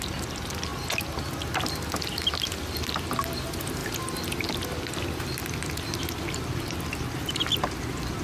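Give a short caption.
Pekin ducklings peeping in short, high, scattered chirps while paddling and dabbling in a shallow tub of water, with small splashes.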